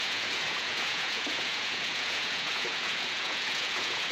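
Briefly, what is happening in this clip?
Heavy rain and hail pelting pavement and lawn: a loud, steady hiss of falling water with a dense patter of hailstone impacts.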